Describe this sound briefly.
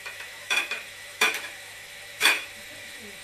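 Sharp clanks and knocks of a square metal baking tin against a plate as a baked sponge cake is turned out of it.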